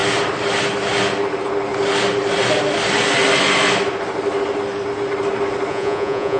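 Steady machine hum with a two-note drone, under the rustle and rubbing of striped fabric pocket pieces being folded and smoothed by hand on a worktable. A couple of sharp clicks near the end.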